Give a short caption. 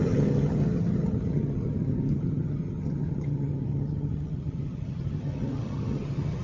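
A motor vehicle's engine passing by.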